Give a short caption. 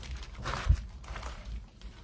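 Rice paper salad being tossed by a gloved hand in a stainless steel bowl: a continuous, uneven crinkling and rustling of the rice paper strips as they are lifted and turned over.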